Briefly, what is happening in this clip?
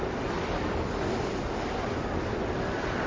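Steady rush of a rainy city street.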